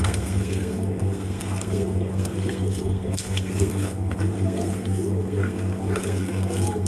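Hands mixing mashed potato with chopped onion and spices in a steel plate: soft irregular squishing and rubbing against the metal, with a low bump at the start and a sharp tick about three and a half seconds in, over a steady low hum.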